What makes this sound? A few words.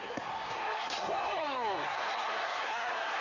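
boxing crowd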